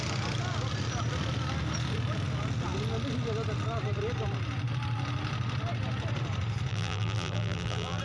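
A car engine idling with a steady low hum, under several voices talking over one another.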